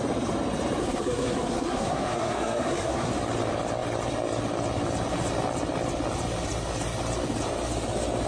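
Mil Mi-8/Mi-17-family twin-turbine helicopter descending and hovering low to land: steady, loud turbine noise under the fast, even beat of the main rotor.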